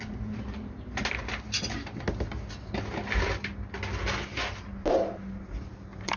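Scattered clinks and knocks of kitchen utensils and dishes being handled, with one sharper knock about five seconds in.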